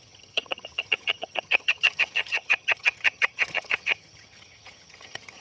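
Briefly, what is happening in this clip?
An animal calling.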